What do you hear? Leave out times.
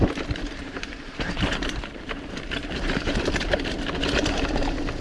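Mountain bike riding down a muddy, slippery trail: tyres running through mud while the bike rattles and knocks over the rough ground.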